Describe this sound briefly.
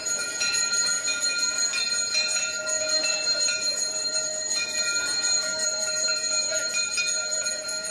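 Temple bells ringing without a break during aarti, their strokes blending into one steady, ringing clang.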